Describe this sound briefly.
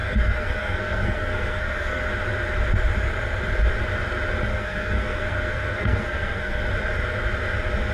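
Caterpillar 140M Series 2 motor grader's diesel engine running steadily under working load, heard from inside the cab, with a deep rumble and occasional knocks.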